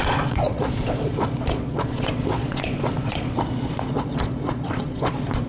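A person biting into a large piece of sea hare meat and chewing it, close to a clip-on microphone: one loud bite at the start, then an even run of chewing clicks about three a second.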